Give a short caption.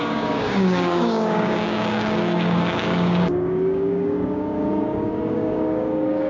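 High-revving 1.5-litre Coventry Climax V8 of a 1964 Brabham BT11, among other historic Grand Prix cars racing past.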